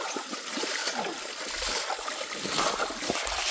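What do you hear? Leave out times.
Water sloshing and splashing as a hand stirs it in a plastic-bag-lined bucket.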